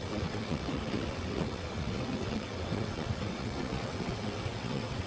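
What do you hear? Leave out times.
Steady rumble of a motorcycle cruising on a highway: wind buffeting the microphone over the engine's drone and tyre noise.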